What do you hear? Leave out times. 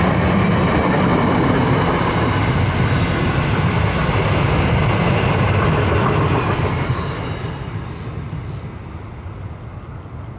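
Freight train wagons rolling steadily past on the mainline.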